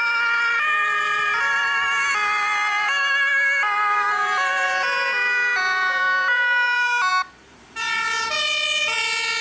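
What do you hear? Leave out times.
Several emergency-vehicle two-tone sirens (German Martinshorn) sounding at once, each stepping between a high and a low note, overlapping out of step.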